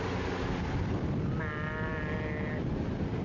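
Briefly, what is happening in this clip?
Lasko 20-inch three-speed box fan running on its highest speed: a steady rush of air with a faint hum.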